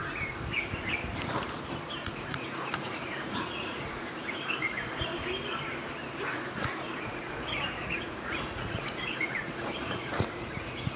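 Forest ambience with many small birds chirping on and off in the background and a faint steady hum underneath. A few sharp clicks cut through, three close together about a third of the way in and two more later.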